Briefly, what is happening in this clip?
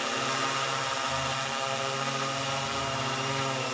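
DIY six-rotor spray drone hovering, its motors and propellers giving a steady buzz made of several level tones that hold without rising or falling.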